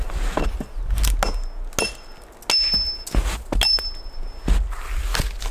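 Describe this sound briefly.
Hatchet chopping a fallen branch.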